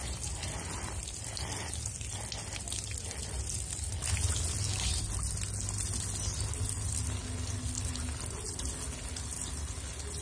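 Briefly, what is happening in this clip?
Water from a watering can's sprinkler rose showering onto soil and the leaves of a newly planted taro, a steady patter of many small drops.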